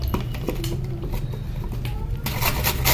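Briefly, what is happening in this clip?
Fresh carrot being grated on a coarse-toothed handheld grater over a steel plate.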